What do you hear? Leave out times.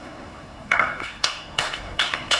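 A small round jar knocked and clicked in a toddler's hands.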